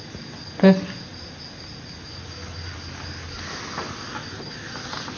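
Whiteboard duster rubbing across the board, a faint scratchy wiping from about three seconds in, over a steady high-pitched tone. A short vocal sound about half a second in is the loudest moment.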